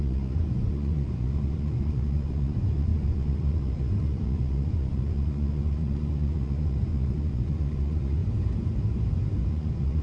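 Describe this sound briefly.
Steady low rumble inside the economy cabin of a Boeing 777-300ER in flight: the drone of its GE90 engines and the airflow over the fuselage, with a faint steady hum above it.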